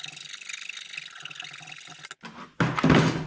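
Hand saw laid flat cutting glued mahogany plugs flush with the end of a wooden frame: a steady rasp of back-and-forth strokes that stops about two seconds in. A short, loud burst of noise follows about two and a half seconds in.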